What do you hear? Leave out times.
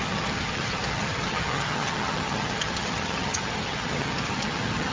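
Steady rain falling on the road and surroundings, a continuous hiss with scattered drop ticks, over a low steady hum.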